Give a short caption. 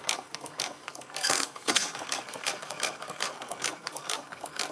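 Half-scale Olds hit-and-miss gas engine model running slow.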